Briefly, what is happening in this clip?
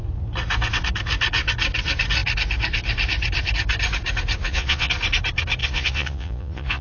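A lottery scratch-off ticket being scratched: rapid, rasping scrapes that scrub off the latex coating in long runs, broken by a few short pauses. A steady low rumble sits underneath.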